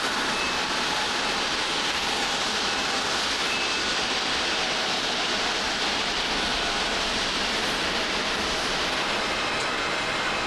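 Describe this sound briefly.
Jet airliner engines across the airfield: a steady rushing noise with faint whining tones.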